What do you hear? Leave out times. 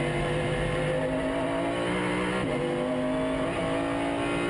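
Pagani Zonda R's Mercedes-AMG V12 heard from inside the race car's cockpit, pulling hard at full throttle. The pitch climbs and drops abruptly again and again with each gearshift, and the engine eases off and picks up again for the corners.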